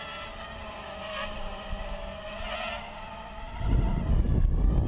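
Brushless motors and propellers of an Emax 250 Pro FPV quadcopter whining at several pitches that waver up and down with the throttle. About four seconds in, a loud, uneven low rumble like wind buffeting the microphone comes in and covers the whine.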